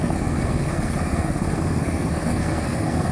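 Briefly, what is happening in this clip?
US Coast Guard MH-60T Jayhawk helicopter hovering close by.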